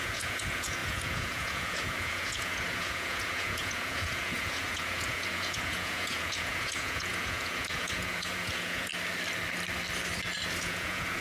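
Hands mixing rice and curry on steel thali plates: scattered small, irregular clicks and ticks, more of them in the second half, over a steady high background hiss.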